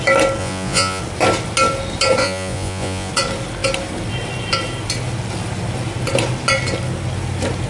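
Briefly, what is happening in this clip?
A steel spoon scraping and knocking against an aluminium pot while stirring onions and spices frying in oil, over a steady sizzle.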